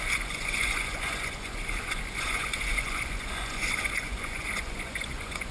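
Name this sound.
kayak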